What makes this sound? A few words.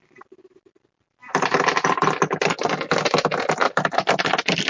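plinko board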